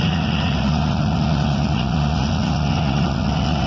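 Diesel locomotive engine running with a steady low drone as the train approaches.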